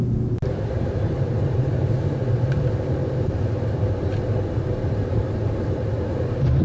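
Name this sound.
rumble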